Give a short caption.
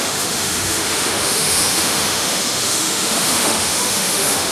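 Radio-controlled touring cars racing on an indoor carpet track: their electric motors whine, rising in pitch again and again as the cars accelerate past.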